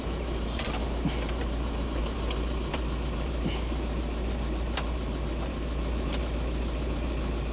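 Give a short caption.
VW T5 Transporter engine idling steadily, a low hum heard from inside the cab. A few light clicks sound over it as the inverter and its cigarette-lighter plug are handled.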